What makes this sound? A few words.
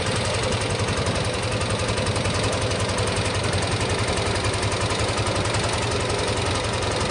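tractor engine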